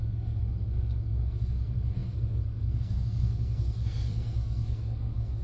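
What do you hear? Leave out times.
Minivan engine idling, heard from inside the cabin as a steady low rumble.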